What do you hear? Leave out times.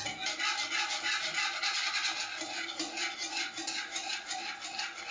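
Wire whisk beating milk into a butter-and-flour roux in a nonstick pan: quick, continuous scraping strokes.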